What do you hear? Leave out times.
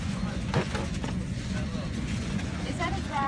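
Steady low hum of an airliner cabin on the ground, under indistinct chatter of many passengers talking.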